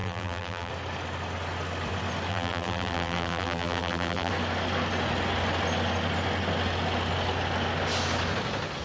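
Heavy truck engines running steadily, getting a little louder. A short hiss of air brakes comes about eight seconds in.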